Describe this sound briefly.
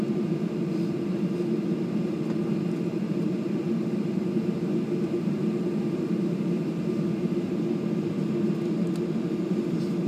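Steady jet airliner noise heard from inside the cabin as the plane taxis.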